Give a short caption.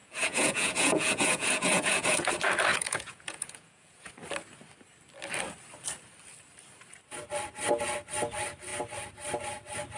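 Handsaw cutting through a wooden log in quick, even back-and-forth strokes, in several runs broken by short pauses.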